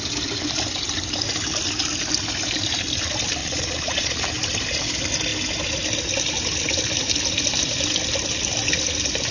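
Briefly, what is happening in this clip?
Steady trickle of running water into a garden pond, a continuous splashing hiss with no pauses.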